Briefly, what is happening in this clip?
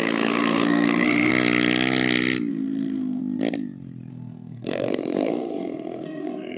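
Trail-bike motorcycle engines running and revving, the pitch rising and falling.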